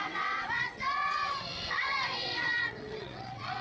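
A group of young children singing together, with held, bending notes.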